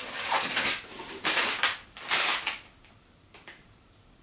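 Craft packaging being handled and rustled in three short bursts, then a couple of faint clicks near the end.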